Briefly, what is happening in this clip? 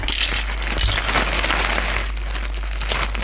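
Plastic courier mailer being slit with a snap-off utility knife and pulled open by hand, the plastic crinkling and rustling.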